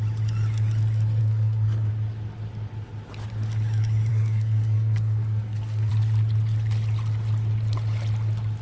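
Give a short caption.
A boat's outboard motor running with a steady low hum.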